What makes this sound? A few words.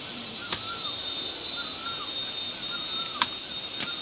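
knocks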